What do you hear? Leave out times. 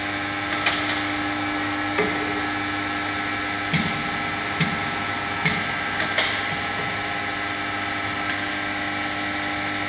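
1512F3 CNC vertical turning lathe running: a steady machine hum with several steady tones.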